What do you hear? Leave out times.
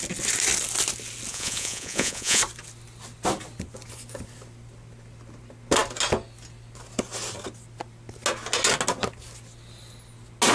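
Plastic shrink-wrap being torn and crinkled off a sealed Panini Immaculate Baseball hobby box, with irregular sharp clicks and knocks as the box is handled and opened. A steady low hum runs underneath.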